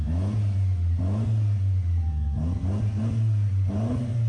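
Mercedes-Benz C-class W204 engine running through a split exhaust with AMG tips, revved in short repeated throttle blips over a steady low drone. It cuts in abruptly just after the start.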